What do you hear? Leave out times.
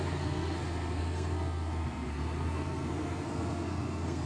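Heavy diesel truck engines running under load with a steady low drone.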